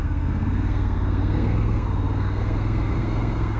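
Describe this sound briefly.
Triumph Scrambler 1200 XC's 1200 cc parallel-twin pulling away and accelerating.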